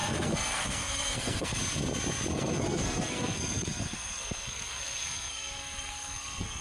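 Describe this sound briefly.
Radio-controlled helicopter flying, its rotors and motor giving a steady high whine whose pitch dips and rises as it manoeuvres.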